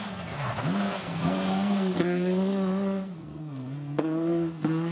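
Opel Astra GSI rally car's 2.0-litre four-cylinder engine passing at high revs on a gravel stage. The revs drop and pick up sharply about a second in, hold high, dip briefly near four seconds, and there are two sharp cracks in the last second and a half.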